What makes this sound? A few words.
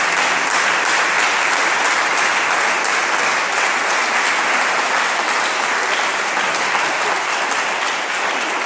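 applause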